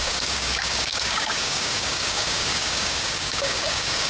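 Water swirling and lightly splashing in a metal bucket as a green monkey paddles around in circles, stirring it into a whirlpool, with a few small splashes about a second in.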